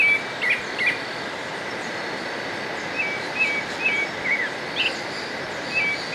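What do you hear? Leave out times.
Pale-breasted thrush singing short, clear notes in quick repeated phrases over a steady background hiss.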